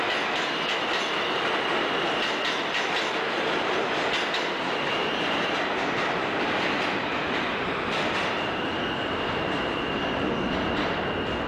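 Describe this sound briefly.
New York City subway train passing on the near track: a steady rush of wheel and rail noise, with the wheels squealing in high steady tones that shift in pitch several times and rail joints clicking.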